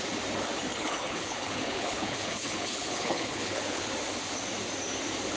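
Steady mechanical din of an automated gas spring assembly line running, with a constant hiss.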